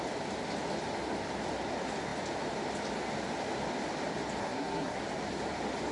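Steady rain falling: a dense, even rush of water with faint scattered drop ticks, unchanging throughout.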